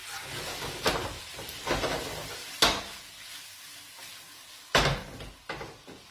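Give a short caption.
Pasta with guanciale and a splash of pasta water sizzling in an aluminium frying pan on a gas burner while it is stirred and tossed.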